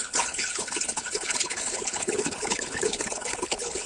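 Water poured from a plastic bottle into a metal pot, splashing steadily onto the bottom; the pour stops near the end.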